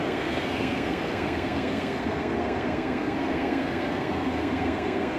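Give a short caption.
PKP Intercity passenger coaches rolling past a platform in an enclosed underground station: a steady rumble of wheels on rail that holds evenly throughout.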